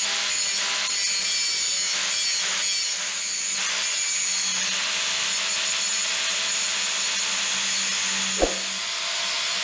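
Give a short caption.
Angle grinder grinding a steel leaf-spring machete blank to shape: a steady, mostly high-pitched grinding hiss over the grinder motor's hum.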